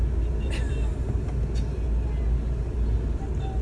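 Steady low rumble of a car and street traffic heard from inside a taxi, with a few faint short sounds over it.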